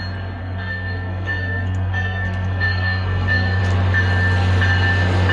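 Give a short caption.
Diesel locomotive of an MBTA commuter rail train pulling into a station, its engine a low steady drone that grows louder as it approaches and passes.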